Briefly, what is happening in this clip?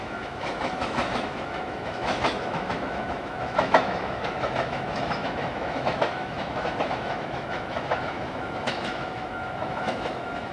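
JR 205 series electric train arriving at the station, its wheels clicking over the rail joints and growing louder as it nears.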